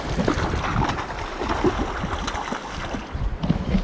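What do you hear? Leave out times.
Wind buffeting the microphone over flowing river water, with irregular short knocks and rustles.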